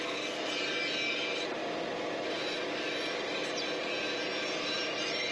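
Bandsaw running steadily while its blade cuts lengthwise along a wooden axe handle blank, shaving material off the sides. The cutting noise comes in stretches, dropping back to the running saw for a moment about one and a half seconds in and again about three and a half seconds in.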